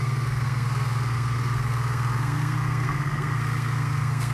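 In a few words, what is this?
bulldozer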